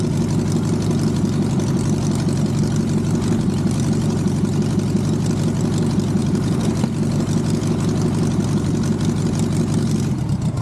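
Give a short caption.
Single-port 1600 cc VW aircraft conversion engine, with twin Solex carburettors and magneto ignition, running steadily and turning the propeller on its first run after a rebuild and years of storage.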